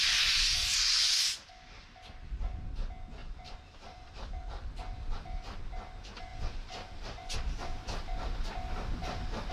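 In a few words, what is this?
steam train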